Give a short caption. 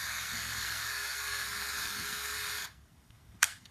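Electric drill running steadily with a 5/64-inch bit, boring a shallow pilot hole through a Stratocaster's pickguard into the body for a pickguard screw.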